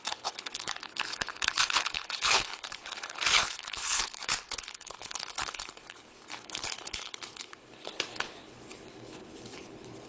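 Foil trading-card pack wrapper being torn open and crinkled by hand: a dense run of crackles and rips that dies down about seven and a half seconds in.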